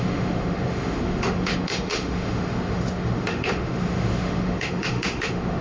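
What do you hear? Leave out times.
Light metallic clinks and clicks from brake parts and a hand tool being handled at a motorcycle's rear drum brake while the brake shoes are fitted. The sharpest clink.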